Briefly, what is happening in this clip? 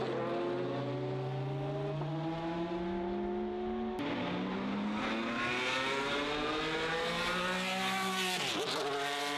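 Pilbeam MP91 prototype's 3.4-litre Willman V6 racing engine at full throttle alongside other racing prototypes. The revs climb and drop repeatedly through gear changes as the cars pass.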